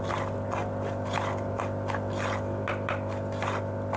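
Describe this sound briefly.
Metal spoon stirring dry fish feed pellets in a plastic bowl.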